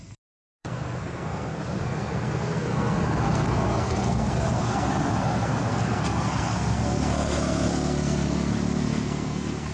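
A motor vehicle passing on the road. Its engine hum and road noise build to a peak over several seconds and then ease off. The sound begins abruptly after a split second of silence.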